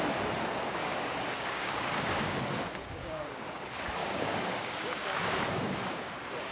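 Sea surf on a pebble beach: waves breaking and washing back, swelling and falling away every couple of seconds, louder from just under half a second in.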